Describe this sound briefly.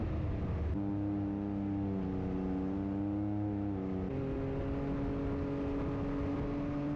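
Can-Am Maverick X3's turbocharged three-cylinder engine and exhaust heard from the cockpit, running at fairly steady revs while driving, its pitch shifting a few times as the throttle changes.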